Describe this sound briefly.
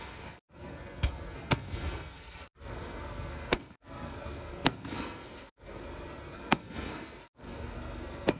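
Aerial firework shells bursting overhead: sharp bangs, many in quick succession, over a continuous rumbling crackle.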